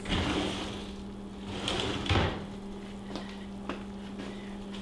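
Handling knocks on a wooden butcher-block counter, including a kitchen knife being laid down; the loudest is one dull thump a little over two seconds in. A steady low hum runs underneath.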